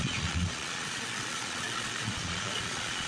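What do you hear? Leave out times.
Steady outdoor city background noise.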